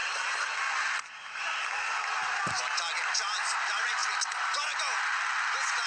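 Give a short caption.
Large stadium crowd cheering and shouting, a dense steady roar of many voices.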